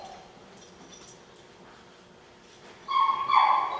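A dog whining and yelping. High cries come near the end, in two short pulses that fall slightly in pitch. Before that, the lane is quiet apart from a few faint clicks.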